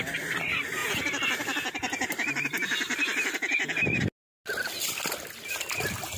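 Ducks calling in a rapid run of short, repeated quacks, broken off by a brief dropout about four seconds in.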